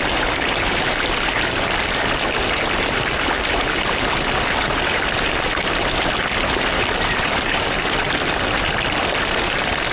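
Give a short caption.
Garden fountain water splashing steadily into its basin, an even rushing patter with an occasional faint droplet click.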